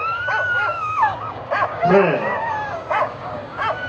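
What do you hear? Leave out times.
A team of harnessed Alaskan husky sled dogs whining, howling and yipping over one another, several dogs at once: long high wavering whines with short yips in between.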